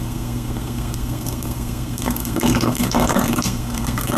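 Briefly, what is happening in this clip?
Thick plain yogurt poured into a bowl of flour.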